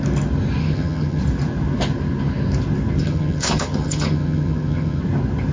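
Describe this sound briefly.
Light, irregular metal clicks of a hand transfer tool picking stitches off and onto the latch needles of a Brother knitting machine, moving edge stitches to decrease.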